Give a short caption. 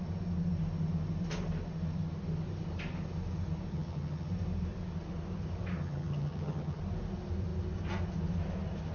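KONE passenger elevator.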